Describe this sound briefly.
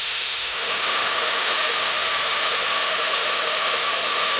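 Diced meat sizzling and frying in a hot enamelled cast-iron cocotte (Dutch oven) while being stirred with a wooden spatula.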